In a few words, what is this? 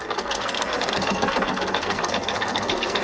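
anchor windlass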